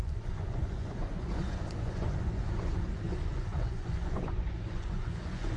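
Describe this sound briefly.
Speedboat running flat out on the water: a steady low engine drone under wind buffeting the bow-mounted microphone, with the rush and slap of the hull through the chop.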